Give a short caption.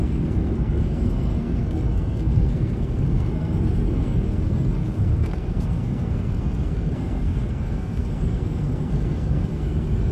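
Car engine and tyres heard from inside the cabin while driving at steady speed on a wet road: a constant low rumble with a faint steady hum.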